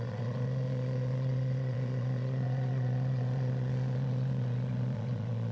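Off-road 4x4's engine running hard at high, nearly steady revs, the pitch rising slightly and then easing a little.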